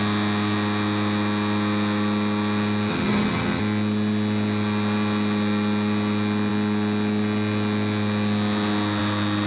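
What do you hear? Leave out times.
HobbyZone Super Cub RC airplane's electric motor and propeller running at a steady pitch in cruising flight, heard close up from a camera mounted under the plane.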